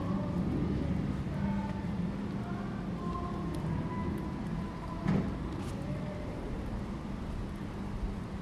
Stepney Bank, Newcastle upon Tyne, UK - Stepney Bank
Walking Festival of Sound
13 October 2019
Sounds of Bar and traffic